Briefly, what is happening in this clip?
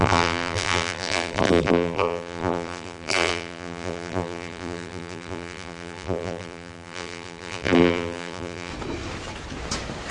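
Irregular metal clanks and scrapes of a steel floor jack being handled on a steel welding table while its caster wheel is refitted. A few sharp knocks stand out.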